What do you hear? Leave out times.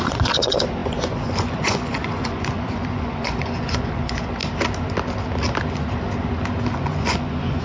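Tomica Fiat 500e die-cast toy car being handled and set on a wooden tabletop: scattered light clicks and taps.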